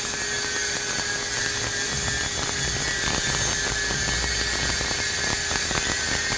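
7018 stick electrode burning in a steady welding arc, with a continuous hiss and fine crackle, while a horizontal fill pass is run on steel plate.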